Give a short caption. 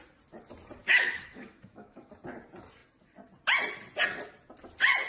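A small puppy yapping.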